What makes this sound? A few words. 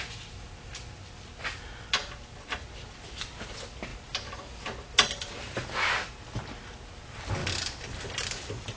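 ratchet wrench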